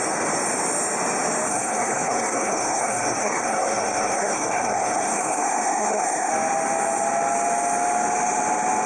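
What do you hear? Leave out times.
Steady jet engine noise with a strong high hiss.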